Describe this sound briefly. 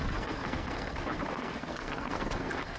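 Mountain bike descending a dirt singletrack: tyres crunching over dry leaves, dirt and loose stones, with frequent sharp rattles and knocks from the bike and a low rumble underneath.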